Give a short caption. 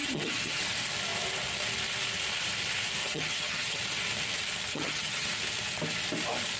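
Fried rice with shredded chicken sizzling in a frying pan over a high flame, with a wooden spatula scraping and knocking against the pan at irregular intervals as it is stirred and tossed.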